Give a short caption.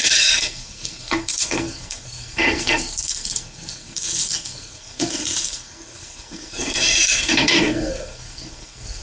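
Metal spatula scraping and clinking on a dry tava griddle as dal vadas are slid loose and turned.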